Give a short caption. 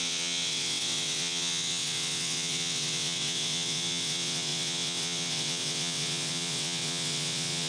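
Machinery of an XLPE power-cable extrusion line running: a steady, loud mechanical din carrying a high whine and a low hum that comes and goes.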